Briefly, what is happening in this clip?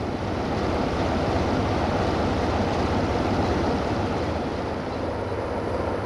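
Freight train of open wagons passing close by behind a ViaTerra Spedition 060-DA (LDE2100) diesel-electric locomotive: the steady hum of the locomotive's Sulzer diesel engine and the rumble of the wagons rolling on the rails.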